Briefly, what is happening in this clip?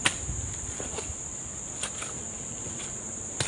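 Insects buzzing steadily with a high, unbroken drone, over footsteps on a muddy forest trail. A few sharp clicks come through.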